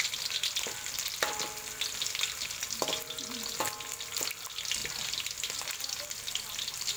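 Chicken pieces sizzling in hot oil in a wok, a steady crackle full of tiny pops. A metal spatula stirs and turns them, and its scrapes on the wok ring briefly about one and a half seconds in and again around three and a half seconds in.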